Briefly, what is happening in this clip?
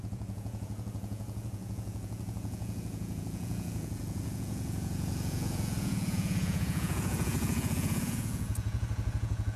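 ATV engines running on a muddy trail, the pitch rising and falling with the throttle, with crackle and clatter from the ride.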